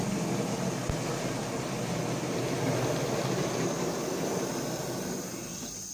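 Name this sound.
model train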